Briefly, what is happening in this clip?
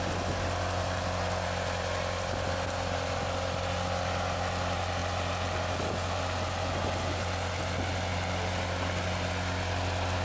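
Dura Patcher spray-injection pothole patcher running: its engine hums steadily while air rushes from the hose nozzle with a wavering whine.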